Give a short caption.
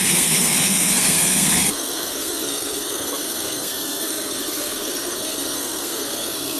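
Water rushing steadily over a small weir and churning into the stream pool below.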